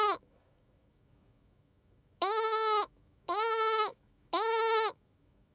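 Lamb bleating: the tail of one call just at the start, then three short bleats in quick succession from about two seconds in, each about half a second long with a slight quaver in the pitch.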